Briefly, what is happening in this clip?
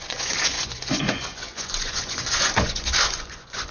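Trading card pack wrappers crinkling and tearing as hobby packs are ripped open and handled.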